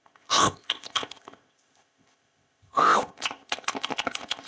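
French bulldog eating off a spoon: twice, about two and a half seconds apart, a loud mouthful is taken, each followed by quick wet lip-smacking and chewing, several smacks a second.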